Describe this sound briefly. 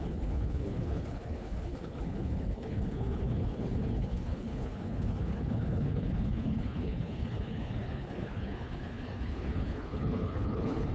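City street ambience: a steady low rumble of road traffic with passers-by in the background.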